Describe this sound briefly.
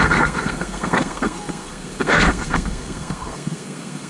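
Rustling and knocking of fabric and a mesh screen as a hunter shifts inside a layout blind.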